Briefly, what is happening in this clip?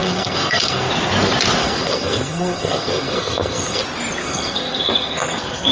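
A silicone basting brush dabbing sauce onto chicken and pepper kebab skewers on a metal tray, with a few sharp taps and clicks. Short high chirps sound throughout in the background.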